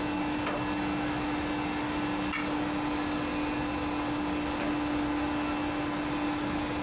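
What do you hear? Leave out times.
A small electric motor spinning up: a whine rises quickly in pitch and settles into a steady high whine over a low hum, with a few faint clicks.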